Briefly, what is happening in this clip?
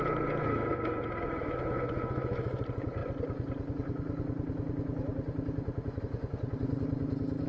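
Polaris Sportsman 570 ATV's single-cylinder engine running steadily under way on a rocky dirt road.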